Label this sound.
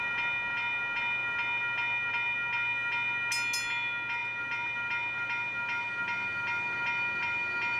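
crossing bell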